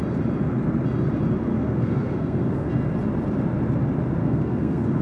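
Steady low rumble of an airliner cabin in cruise flight: engine and airflow noise heard through the fuselage.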